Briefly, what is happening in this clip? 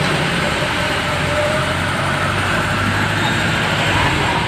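Mahindra Thar's engine and road noise heard from inside the cabin, driving slowly in town traffic while towing a broken-down auto-rickshaw.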